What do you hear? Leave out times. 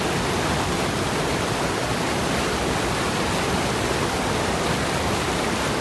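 Small waterfall pouring over a rock ledge into a plunge pool: a steady, unchanging rush of falling and churning water.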